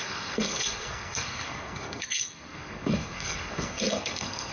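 Irregular knocks and metallic clinks of hand tools being handled on a timber beam joint, metal against metal and wood, the loudest a sharp clatter a little over two seconds in.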